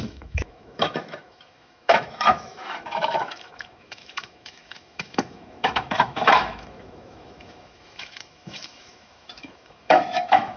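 Irregular knocks and clinks of clay roof tiles being handled and set down, in small clusters, the loudest hit a little past halfway.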